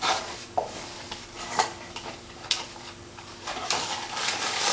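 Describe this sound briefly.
Handling of a small cardboard blind box and its packaging, with scattered sharp clicks and taps as small vinyl toy figures are handled and set down on the table.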